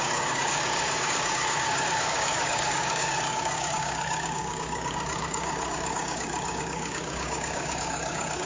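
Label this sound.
bulldozer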